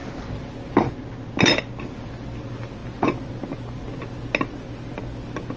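A glass bowl and a ceramic plate knocking and clinking together four times as they are handled with a pot holder, the loudest knock under two seconds in. A low steady hum runs underneath.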